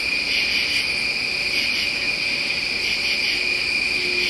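Crickets chirping in a steady night-time chorus, a continuous high trilling.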